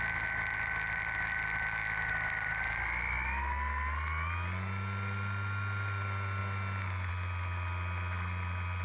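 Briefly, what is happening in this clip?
Motor and propeller of a Multiplex Mentor RC airplane, heard from the onboard camera: a steady drone with a high whine.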